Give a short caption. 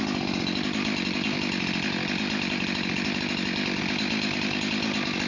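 Husqvarna 372XP two-stroke chainsaw cutting through a log at high revs, its pitch wavering under load.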